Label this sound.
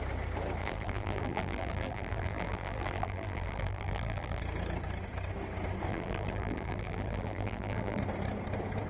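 tractor engine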